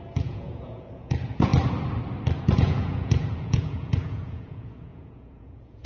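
Volleyball being struck and hitting the floor during play: a quick run of sharp slaps and thuds bunched in the middle, with one more near the end.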